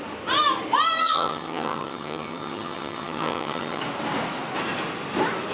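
A small child's voice gives two short, high-pitched squeals in quick succession about half a second in, with a shorter cry near the end, over steady background noise.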